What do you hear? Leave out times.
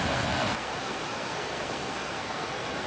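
Steady rush of river rapids.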